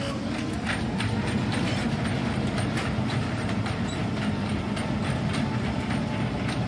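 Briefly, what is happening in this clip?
Hitachi Zaxis 210F amphibious excavator travelling on its steel pontoon tracks: the diesel engine runs steadily under a continuous rattle and clank of the track chains and cleats.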